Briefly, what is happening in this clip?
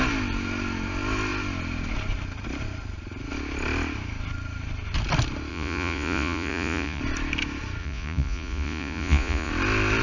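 Suzuki DR-Z400E single-cylinder four-stroke dirt-bike engine under way, its revs rising and falling again and again as the throttle is worked. A few sharp knocks and clatter from the bike come through over the rough track.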